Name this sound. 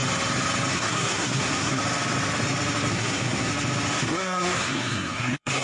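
motorcycle engine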